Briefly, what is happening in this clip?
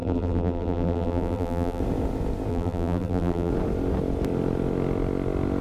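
Yamaha R15 V3's 155 cc single-cylinder engine running at steady cruising speed, with wind rushing over the microphone.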